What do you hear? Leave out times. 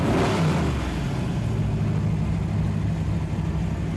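Twin-turbo 522 cubic-inch big-block Chevy V8 heard from inside the car.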